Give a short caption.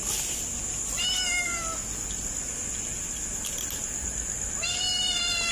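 Kittens meowing.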